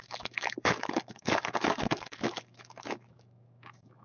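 Baseball card pack wrapper crinkling and cards being handled: a quick, irregular run of crackles and clicks that stops about three seconds in.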